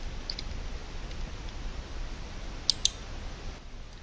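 Computer mouse clicking while an option is picked from a web page's drop-down menu: a couple of faint ticks early on, then two quick, sharp clicks about three seconds in, over a low steady hiss.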